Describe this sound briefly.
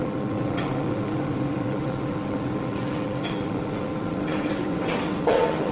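V-grooving (V-cutting) machine for sheet metal running with a steady multi-pitched hum, with a few short metallic knocks and clinks from the sheets being handled.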